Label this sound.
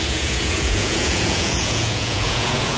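rain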